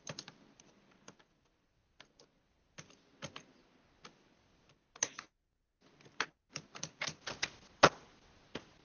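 Typing on a computer keyboard: a quick run of key presses at the start, a few scattered presses, then faster runs of keystrokes, with one sharper, louder click about seven and a half seconds in.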